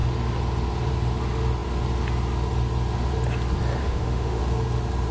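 Steady low mechanical hum with a few fixed tones, unchanging throughout, with a couple of faint ticks partway through.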